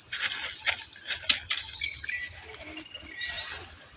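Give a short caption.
Steady high-pitched insect drone, with scattered small clicks and rustles from macaques picking at food and moving on stone and dry leaves.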